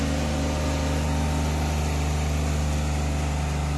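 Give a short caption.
Tractor diesel engine running steadily while pulling a rotary brush sweeper over the road surface.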